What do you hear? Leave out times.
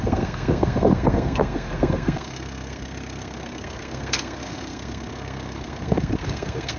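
Wind buffeting the microphone aboard a moving boat, in irregular gusts over a low rush of water and boat noise.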